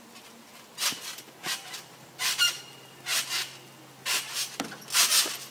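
Trampoline springs creaking and squeaking in a regular rhythm, about one stretch per bounce, roughly once a second, as a jumper bounces higher on the mat; the last few are longer.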